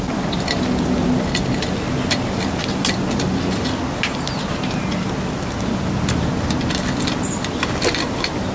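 Small birds feeding at a tube seed feeder, pecking and cracking seed: irregular sharp ticks and clicks of beaks on seed and the feeder tray, the loudest click about four seconds in.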